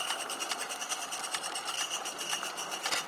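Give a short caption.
Accucraft live-steam garden-scale locomotive (Lynton and Barnstaple 'Lew') running on its track.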